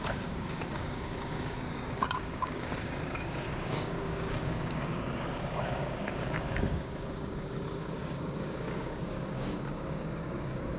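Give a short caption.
Mountain bike rolling on tarmac beside road traffic, with steady tyre and road noise and occasional sharp clicks and knocks.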